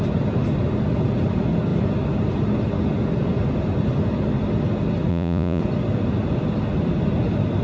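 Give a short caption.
Cabin noise of an Airbus A320neo with CFM LEAP-1A engines: a steady, loud rush of airflow and engine drone.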